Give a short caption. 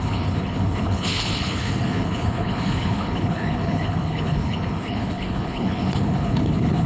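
Diesel-electric freight locomotive running with a low, steady rumble as it approaches slowly.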